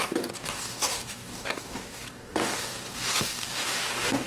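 Cardboard box flap being pried open and bubble wrap inside being handled: scattered clicks, scrapes and rustling, with a longer crinkle about three seconds in and a sharp tap near the end.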